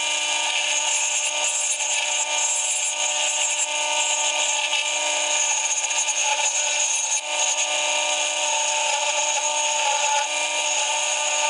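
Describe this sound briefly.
Wood lathe motor starting up and running steadily with a steady whine, while a hand-held turning chisel cuts the spinning wooden pen blank.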